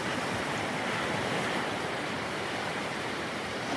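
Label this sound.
sea waves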